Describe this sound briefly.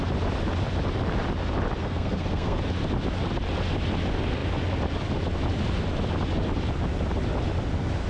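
Steady wind buffeting the microphone over the rush of water, heard aboard a motorboat under way.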